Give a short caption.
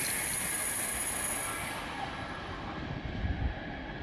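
N700-series Shinkansen bullet train passing at about 228 km/h without stopping: a loud, even rushing noise with a strong high hiss.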